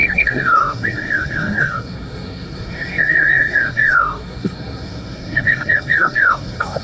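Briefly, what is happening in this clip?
A dog whining.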